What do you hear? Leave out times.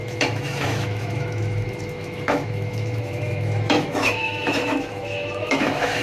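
Metal spatula stirring a thick simmering egg curry gravy in a pan, with soft scraping and several sharp clicks of the spatula against the pan, over a gentle sizzle of the gravy. A faint steady hum runs underneath.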